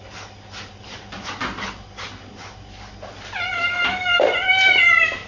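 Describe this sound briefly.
Domestic cat meowing.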